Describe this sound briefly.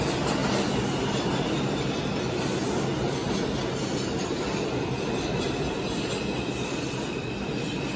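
New York City R142 subway train pulling out of an underground station: a loud, steady rumble of steel wheels on rail under a low motor hum.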